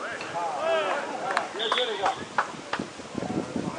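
Footballers' shouts and calls across the pitch, with a short, high referee's whistle blast about two seconds in and a few sharp knocks.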